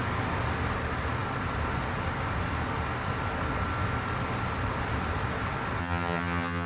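Steady background noise with a faint, even high whine, with no distinct events.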